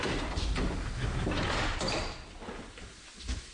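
School bus's manually operated entrance door being swung open with the driver's door-control lever: knocks and rattling from the door and its linkage, loudest in the first two seconds, then quieter.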